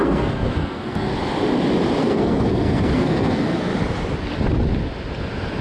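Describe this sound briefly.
Ocean surf breaking and washing up the beach, rising and falling with each wash, with wind buffeting the microphone.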